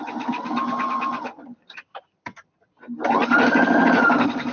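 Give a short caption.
Electric sewing machine stitching a seam in two runs.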